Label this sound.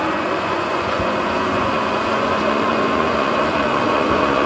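electric motorbike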